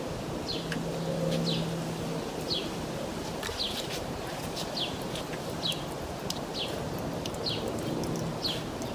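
A bird chirping over and over, short high downward chirps about once a second, over faint outdoor background noise.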